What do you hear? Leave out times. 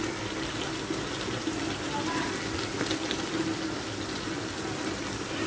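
Tomato-based tilapia stew in a frying pan, simmering with a steady wet bubbling and sputtering, while a wooden spoon stirs through the thick sauce.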